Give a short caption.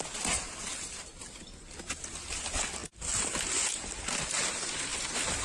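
Leaves and stems of a young mahogany sapling rustling as its shoots are handled during formative pruning, with scattered sharp clicks of hand pruning shears.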